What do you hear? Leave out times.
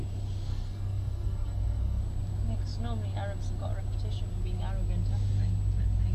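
Steady low rumble of a moving vehicle heard from inside the cabin.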